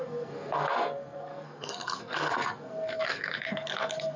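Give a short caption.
Kitchen handling sounds.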